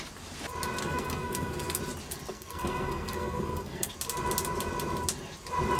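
Blowing through a blowpipe into a wood fire to fan it: four long breaths of about a second each, each with a steady hollow whistle from the pipe over a rushing hiss, and scattered sharp clicks between them.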